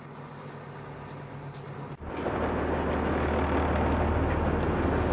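Lobster boat's engine running steadily under a constant hiss. About one and a half seconds in, the sound cuts to a louder, deeper engine hum with a heavier hiss over it.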